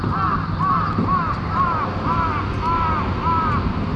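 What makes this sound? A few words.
bird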